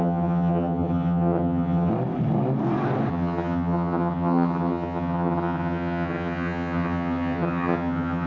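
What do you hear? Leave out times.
Drift cars' engines revving hard and falling back as the cars slide sideways one after another, with tyres squealing and skidding.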